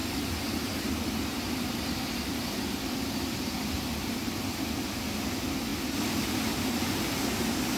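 Water rushing steadily through the open spillway gates of Somasila Dam, an unbroken roar of falling water.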